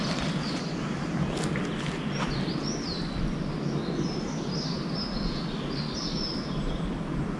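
Small woodland birds singing: a run of high chirping, warbling phrases, over a steady low background noise, with a couple of faint clicks about one and a half seconds in.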